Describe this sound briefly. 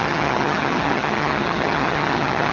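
Swollen river in flood rushing past, a steady unbroken noise with no let-up.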